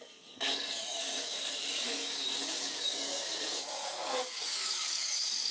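Handheld electric circular saw starting about half a second in and cutting steadily through a plywood sheet.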